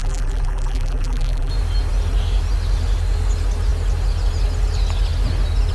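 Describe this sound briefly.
Approaching train: a low rumble that grows steadily louder as the locomotive draws nearer, with birds chirping over it.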